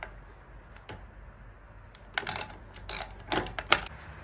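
Metal hardware clinking and rattling as a mounting bolt and the mini floorboard are handled at a motorcycle's footpeg mount. There is a sharp click at the start, then short clusters of clinks between about two and four seconds in.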